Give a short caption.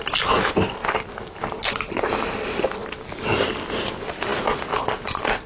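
Close-miked chewing and biting of sauced chicken drumstick meat: wet mouth sounds with many irregular sharp clicks and smacks.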